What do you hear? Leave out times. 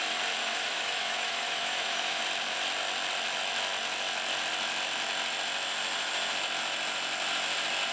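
Two hydraulic rock drills on a twin-boom drill rig hammering into rock to drill 1.8 m holes: a continuous, dense mechanical rattle.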